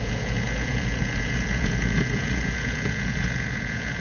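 Model train running on the layout: a steady low rumble of wheels on the rails and motor hum, with a steady high-pitched whine that sets in right at the start.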